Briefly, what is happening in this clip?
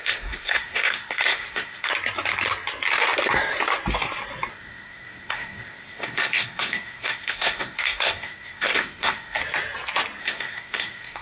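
Thin plastic wrapper crinkling as it is handled and cut open with scissors.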